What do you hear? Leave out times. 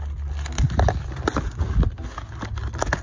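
Thin cardboard retail box being torn open by hand: a run of irregular, sharp tearing and crinkling sounds.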